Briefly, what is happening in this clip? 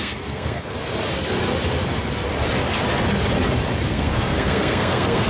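Coal train hopper cars rolling past at close range: steel wheels clattering on the rail with a steady heavy rumble.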